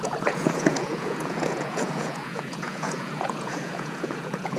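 Kayak paddle strokes through lake water, with irregular small splashes and water lapping against the kayak's hull.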